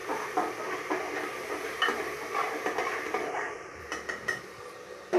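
A slotted spatula stirring and scraping frying onion-tomato masala with whole spices inside an aluminium pressure cooker, with irregular scrapes and taps over a light sizzle. There is a louder clack near the end.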